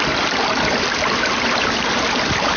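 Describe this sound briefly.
Creek water running steadily through a fluid bed gold sluice set in the stream, with small splashes and gurgles throughout.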